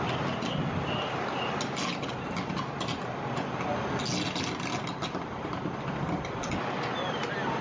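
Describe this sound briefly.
An engine running steadily, with scattered sharp knocks and clicks over it and voices in the background.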